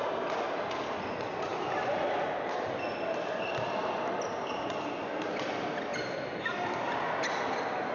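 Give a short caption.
Badminton rackets striking shuttlecocks, frequent sharp clicks echoing through a large sports hall over steady background chatter of many players.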